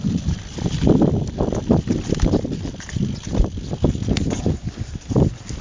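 Mountain bike rattling and thudding as it rides fast over a rough dirt trail, with many irregular knocks from bumps and roots and a steady hiss of tyres and air.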